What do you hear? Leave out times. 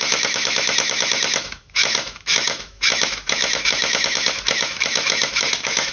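Electric gel-bead blaster toy machine gun running on full-auto: a fast, even mechanical clatter of its motor-driven firing mechanism.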